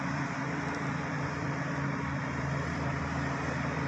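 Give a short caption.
Crawler bulldozer's diesel engine running steadily as the dozer pushes a load of soil, slowly growing louder as it comes closer.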